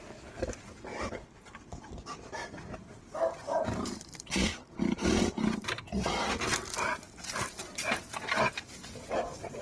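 A large dog, a cane corso–bullmastiff cross, sniffing and scrabbling among plants and rubble by a fence: irregular rustles and short knocks with breathy dog sounds, the loudest knock a little under halfway through.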